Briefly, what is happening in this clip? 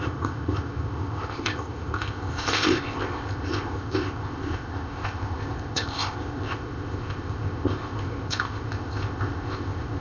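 Crisp bites and chewing of a wax apple (makopa), heard close up: quiet mouth clicks throughout, with four louder crunches spread through.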